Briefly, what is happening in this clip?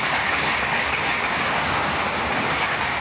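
Long-distance passenger train passing a station platform: two long horn blasts whose pitch drops as it draws level.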